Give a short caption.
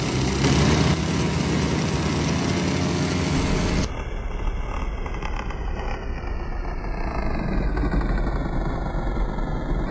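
Several motocross bikes racing on a dirt track, their engines revving up and down as they pass through corners, heard in a series of abruptly cut shots.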